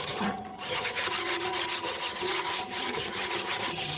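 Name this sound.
hand sanding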